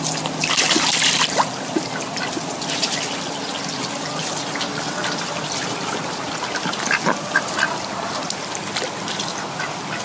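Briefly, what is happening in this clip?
Pekin ducks splashing as they bathe and dive in a small pond.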